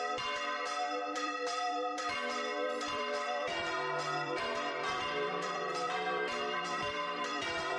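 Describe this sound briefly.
Church bells swung full circle in the Valencian volteig style, from a 184 kg treble to a 1487 kg tenor.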